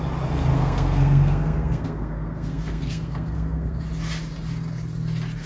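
A steady low hum under a low rumble that swells and fades over the first two seconds, with faint rustles of paper pages being leafed through around four seconds in.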